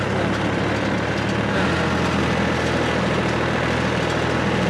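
Fiat 480 tractor's three-cylinder diesel engine running steadily while the tractor pulls a cultivator through ploughed soil.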